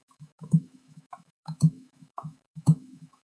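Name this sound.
trading cards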